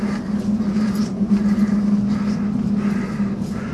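Footsteps of a person walking down a carpeted corridor, about two steps a second, over a steady low hum.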